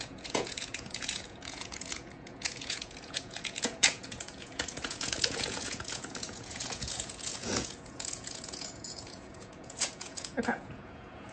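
Soft crinkling and rustling of plastic packaging with scattered small clicks and taps, as a small piece of gold-coloured jewelry is unwrapped and handled.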